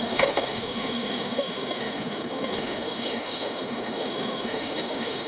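A large aluminium pot of porridge boiling on a gas burner: a steady hiss with fine crackling bubbles.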